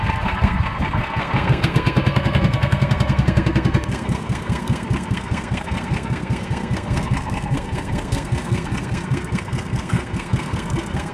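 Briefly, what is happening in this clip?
Small engine of a motorized fishing boat running with an even, chugging beat.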